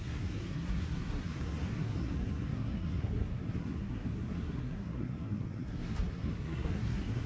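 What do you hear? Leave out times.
Wind buffeting the microphone as a heavy, uneven rumble, over the steady wash of breaking surf that swells a couple of times.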